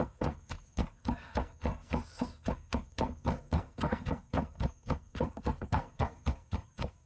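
Wooden pestle pounding rhythmically in a mortar full of shredded vegetables and crab, about three to four strokes a second.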